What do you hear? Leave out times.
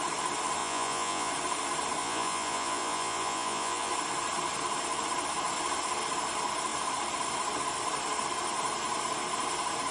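CNC-controlled metal lathe running an automatic G71 roughing cycle, the cutter turning a steel workpiece: steady machine noise with a constant high whine.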